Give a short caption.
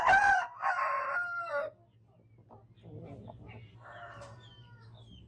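Bangkok gamecock roosters crowing.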